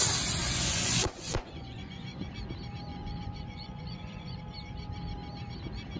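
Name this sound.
firework rocket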